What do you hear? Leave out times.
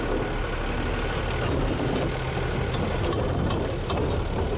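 New Way automated side-loader garbage truck running.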